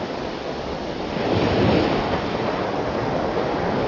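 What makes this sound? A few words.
ocean waves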